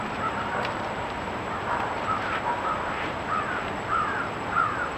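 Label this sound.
bird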